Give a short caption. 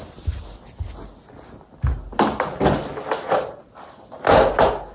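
Scattered knocks and clatter as a Vorwerk Tiger vacuum cleaner's floor nozzle and hose are handled.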